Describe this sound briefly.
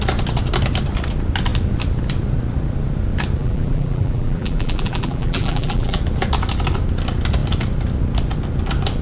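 Computer keyboard typing: quick runs of keystrokes with short pauses between them.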